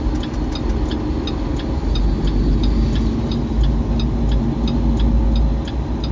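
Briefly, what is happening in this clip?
Truck engine running, heard from inside the cab as it pulls out of a gravel lot and onto the road.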